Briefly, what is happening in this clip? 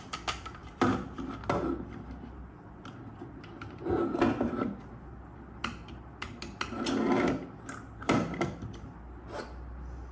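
Plastic Paw Patrol Chase toy monster truck being handled on a tabletop: irregular clicks, taps and knocks of its plastic parts, with a few short stretches of rubbing and rattling as a figure is fitted into the cab.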